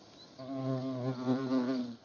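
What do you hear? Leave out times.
European hornets flying at a nest-box entrance, their wingbeats a low, pitched buzz.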